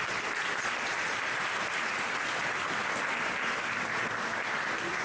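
Large seated audience applauding steadily with dense, even clapping.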